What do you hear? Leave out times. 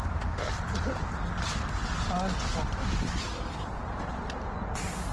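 Golf cart riding along a paved cart path.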